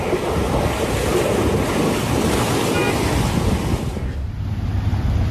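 Loud water surging and splashing, with wind buffeting the microphone. About four seconds in it changes abruptly to a quieter, steady rush of floodwater.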